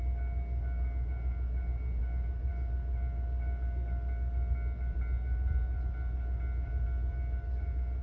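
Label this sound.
train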